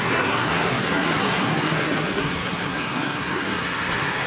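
Steady road traffic noise, with the low hum of a vehicle engine that fades after about three seconds.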